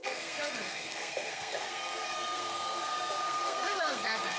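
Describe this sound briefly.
Handheld hair dryer switched on a moment in and running steadily, a rushing blow with a constant high whine, drying wet paint on a painted craft figurine.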